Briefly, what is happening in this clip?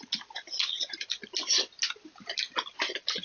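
Close-miked chewing and lip-smacking of people eating rice and curry by hand: a string of quiet, irregular wet clicks and smacks.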